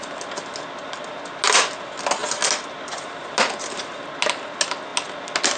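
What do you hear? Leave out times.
Plastic retaining clips of an Alienware M18x R2 laptop's keyboard bezel snapping loose as the panel is pried up by hand: irregular sharp clicks and snaps.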